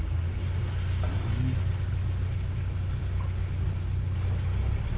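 Engine of a Kent 28 motorboat running steadily under way, a continuous low drone.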